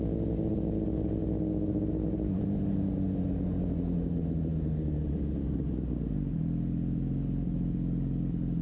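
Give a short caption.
Suzuki GSX-R's inline-four engine as the motorcycle slows off the track: the revs fall in steps.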